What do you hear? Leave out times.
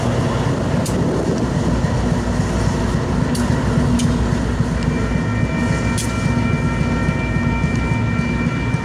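Coal train passing at close range, its trailing Union Pacific diesel locomotive running by and pulling away, with a steady rumble and wheels clacking over rail joints.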